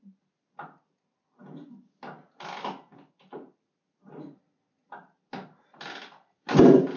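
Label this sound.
dirt bike kick-start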